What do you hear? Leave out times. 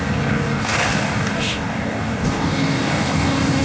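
Volvo EC750 excavator's diesel engine and hydraulics running and changing with the load as the bucket digs and lifts, with scraping and the clatter of dirt and stones spilling from the bucket.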